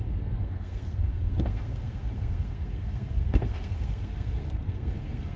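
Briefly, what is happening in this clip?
Steady low road rumble inside a moving car.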